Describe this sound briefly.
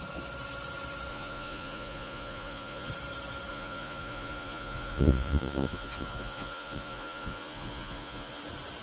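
Printhead washer's pump running steadily with a low hum and a thin whine, pushing cleaning liquid through the printhead nozzles.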